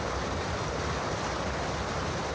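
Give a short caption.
Creek water pouring over a low rock ledge and rushing in white-water riffles, a steady rush.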